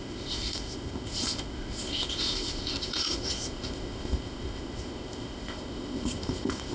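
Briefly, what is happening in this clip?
A small strip of paper being folded and creased by hand: scattered short, crisp rustles and clicks, heaviest in a few brief clusters.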